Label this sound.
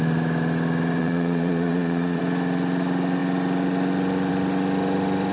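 motorcycle engine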